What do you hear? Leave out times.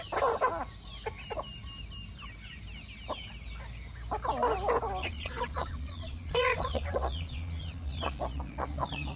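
Chickens clucking in a run of short, sharp calls.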